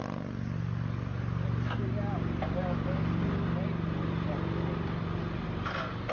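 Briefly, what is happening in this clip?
Roadside traffic.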